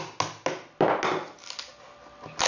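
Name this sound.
wood knocking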